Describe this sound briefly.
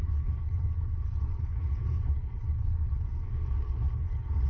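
Uijeongbu Light Rail train, a rubber-tyred Siemens VAL 208 car, running between stations: a steady low rumble with a constant whine from the traction drive, heard from inside the car.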